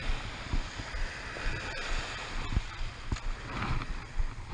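Small waves washing in over a sandy beach, a steady hiss of surf, with wind buffeting the microphone in uneven low rumbles.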